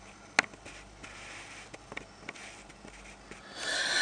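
Small handling noises in a quiet room: one sharp click about half a second in, a few fainter clicks later, and a soft rush of noise near the end.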